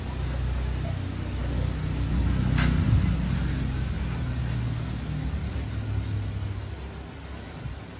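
Low rumble of a motor vehicle's engine that grows louder to a peak about two and a half seconds in and then fades away, with one sharp click near the peak.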